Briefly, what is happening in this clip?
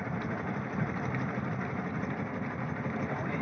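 Steady rumble of a small wooden fishing boat at sea.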